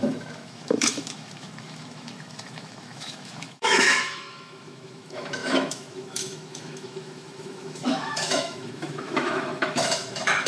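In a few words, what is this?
wok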